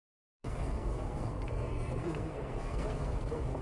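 Dead silence, then about half a second in a steady low rumble of a car driving, engine and road noise, starts abruptly, with faint voices under it.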